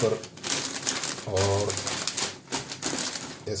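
Sheets of newspaper rustling and crackling as hands flatten and smooth them out, in a couple of short spells between bits of talk.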